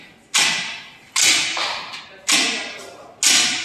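Pec deck (butterfly) gym machine clanking with each rep: four sharp metallic clangs, about one a second, each ringing out briefly.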